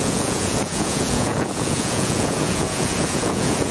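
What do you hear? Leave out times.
Whitewater rapids rushing steadily and loudly, heard from a raft in the river, with wind buffeting the microphone.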